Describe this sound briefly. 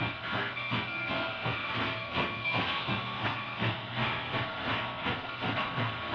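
Steam locomotive working, with a quick, even beat of exhaust chuffs over continuous hissing steam.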